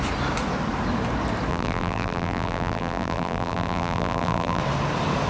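Steady outdoor background hum of distant road traffic, with a couple of faint bird calls about one and a half seconds in and a few faint clicks near the start.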